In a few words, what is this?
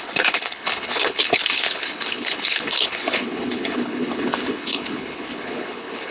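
small objects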